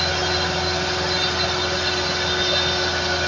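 Massey Ferguson 385 tractor's diesel engine running steadily at a constant pitch while pulling a heavily loaded sugarcane trolley.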